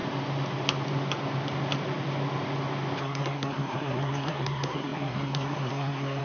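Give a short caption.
Steady hum and rush of a clean bench's blower fan, with a few faint light clicks from the open hard drive being handled on the work surface.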